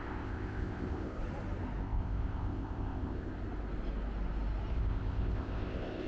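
City road traffic: cars and a double-decker bus running past, a steady low rumble with road noise that grows louder in the second half.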